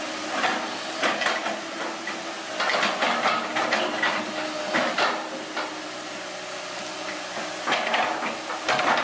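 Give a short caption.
Komatsu PC160LC hydraulic excavator running, its steel bucket repeatedly scraping and knocking through soil as it backfills a trench.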